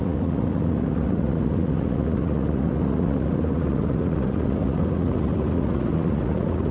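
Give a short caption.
Robinson R22 Beta II helicopter hovering, heard from inside the cockpit: a steady drone of the main rotor and its four-cylinder Lycoming piston engine.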